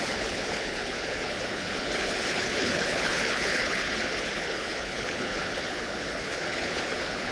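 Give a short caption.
Small waves from a calm sea washing gently onto the shore.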